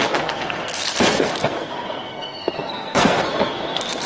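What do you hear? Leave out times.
New Year's fireworks going off all around: a dense, continuous run of bangs and crackling from rockets and firecrackers.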